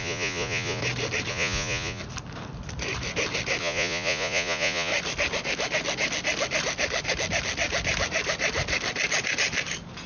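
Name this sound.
hacksaw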